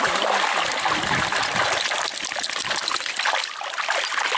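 Dogs and people wading and splashing through shallow pond water: irregular splashes and sloshing.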